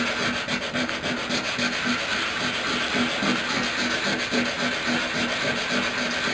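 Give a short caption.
Emery cloth rubbed rapidly back and forth over a small flat piece of aluminium drinks-can metal: a steady scratching that dulls the can's shiny surface and thins the metal for a pinhole.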